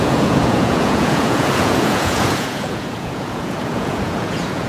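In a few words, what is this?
ocean waves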